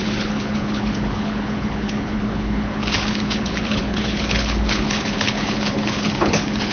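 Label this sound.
paper wrapper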